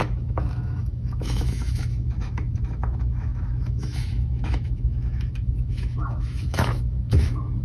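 Scissors trimming the overhanging edges of stickers on a paper planner page: scattered snips and paper rustles, with a couple of sharper clicks near the end.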